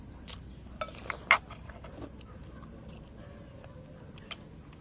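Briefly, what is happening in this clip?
Metal spoons clinking and scraping against a ceramic soup bowl as people eat. There are scattered light clinks.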